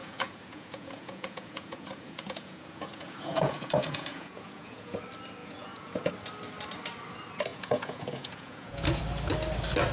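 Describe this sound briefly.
Hand screwdriver driving small screws through a thin metal amplifier front panel into a wooden frame: scattered light clicks and taps of metal on metal and wood.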